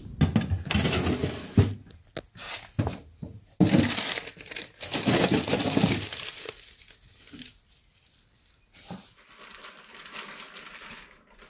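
Irregular rustling and crinkling with sharp knocks, from gear being handled close to the microphone. Loudest in the first half, fainter later, ending in a click and cutting off abruptly near the end.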